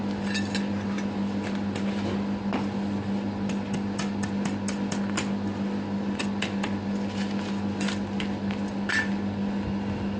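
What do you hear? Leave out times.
Hand weeding in dry sandy soil: irregular scrapes, scratches and small clicks as a small hand tool digs and scrapes at weeds and the ground, a few sharper knocks among them. A steady low hum runs underneath throughout.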